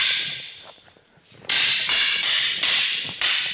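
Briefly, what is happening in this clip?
Wooden short sticks striking each other in a five-count partner drill: four runs of about five sharp clacks, each strike ringing briefly.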